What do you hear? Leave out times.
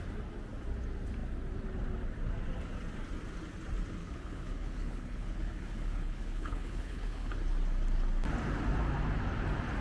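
Street traffic noise.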